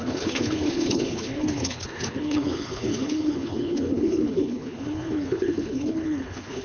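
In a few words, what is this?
pigeon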